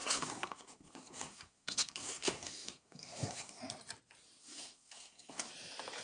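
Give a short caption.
Cardboard box and its packaging being handled and torn open: irregular rustling, tearing, crinkling and small knocks, with short pauses.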